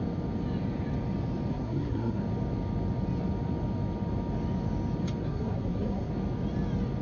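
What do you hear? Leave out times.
Cabin noise inside an Airbus A319 in flight: a steady, loud low rumble of engines and airflow, with a constant hum and a few fainter steady whines above it.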